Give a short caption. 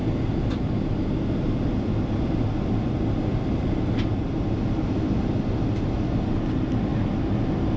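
Steady cabin noise of a Boeing 777 on approach, heard from a window seat: the drone of its GE90 turbofan engines and the airflow over the fuselage, loud and unbroken, with a few faint ticks.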